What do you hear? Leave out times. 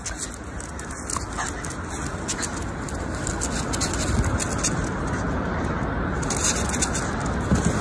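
Small dog's claws pattering and scrabbling on paving as it plays with a ball, over a steady outdoor background noise.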